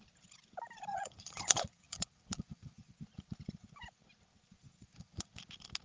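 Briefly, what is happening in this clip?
Irregular footfalls and knocking clatter from a runner moving over rough trail ground, picked up by a helmet-mounted action camera.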